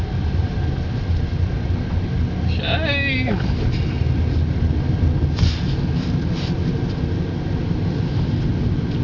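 Steady low rumble of a car's engine and tyres heard from inside the cabin while driving slowly. A brief voice sounds about two and a half seconds in.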